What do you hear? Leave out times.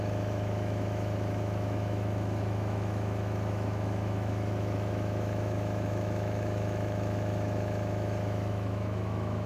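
Engine of a 15 kVA silent generator set running steadily at constant speed, a loud low hum.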